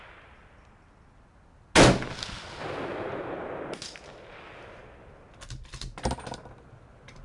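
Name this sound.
rifle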